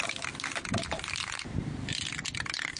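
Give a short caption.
Aerosol spray-paint can in use: the mixing ball rattling and clicking as the can is shaken, and intermittent hisses of paint spraying in short passes.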